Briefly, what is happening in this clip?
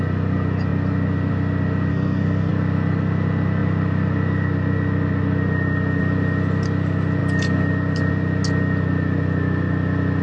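Side-by-side UTV engine running at a steady, unchanging pitch.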